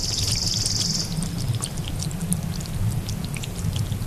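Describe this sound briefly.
Light rain dripping and pattering on garden leaves: scattered drips over a faint low rumbling background.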